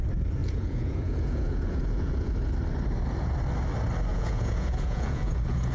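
Cars running in street traffic: a loud, steady low rumble of engines and exhaust.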